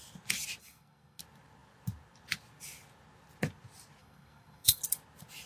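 Small plastic building bricks being handled and pressed together by hand: a scattering of faint sharp clicks and snaps with light rustling, several quick clicks close together near the end.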